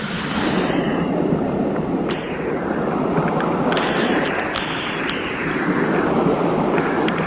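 Small forest stream running: a steady rush of flowing water over rocks, with a few short sharp ticks scattered through it.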